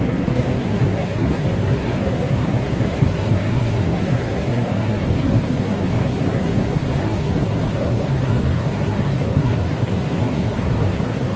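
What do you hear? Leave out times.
Fast-flowing muddy flash-flood water rushing, a steady, loud, unbroken noise.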